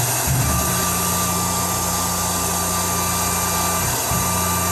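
Tormach PCNC 1100 milling machine spindle running a form tap into small titanium parts through a tension-compression tapping head, a steady hum. The hum breaks off briefly about half a second in and again about four seconds in as the spindle stops and reverses between tapping strokes. The longer, stiffer-sprung tapping head is now taking the taps to full depth.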